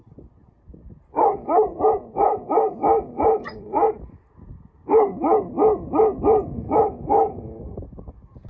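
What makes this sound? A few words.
dog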